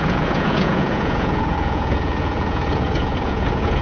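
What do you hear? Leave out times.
Diesel tractor engine running steadily while the tractor is driven, heard from the driver's seat.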